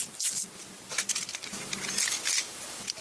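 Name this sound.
tape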